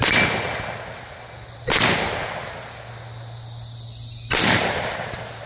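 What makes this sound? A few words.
gunshot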